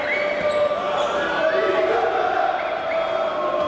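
Basketball being bounced on a hardwood court by a player at the free-throw line, a few faint thuds under the steady noise of an arena crowd's voices.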